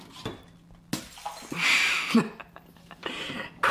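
A crash and clatter of things falling and breaking on a tiled kitchen floor: a sharp knock about a second in, a louder crash around two seconds in, and a last sharp click near the end.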